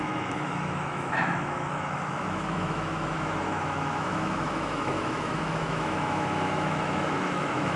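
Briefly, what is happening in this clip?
International medium-duty truck's diesel engine running at low speed as the truck creeps closer, growing steadily louder. Three short squeaks cut in over it.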